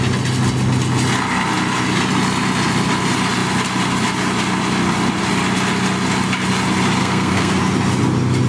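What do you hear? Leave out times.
Wood chipper's engine running steadily.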